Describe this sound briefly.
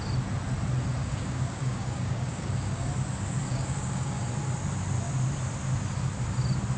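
A steady, high-pitched chorus of insects, with scattered short chirps, over a low steady hum.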